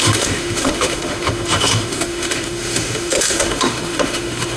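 Hands handling a circuit board and its wiring inside a stereo receiver's metal chassis: irregular clicks, taps and small knocks, the loudest a little past halfway and near the end. A faint steady hum runs underneath.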